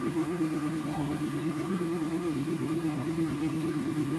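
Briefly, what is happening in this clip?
Steady drone inside the cabin of a Boeing 777-200 taxiing after landing: the engines at idle, with a constant low hum and a fainter higher whine.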